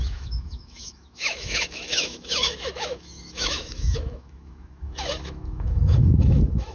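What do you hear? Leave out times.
Dry stalks and crop debris crackling and snapping in irregular crunches as a Redcat Gen 7 RC crawler drives down over them.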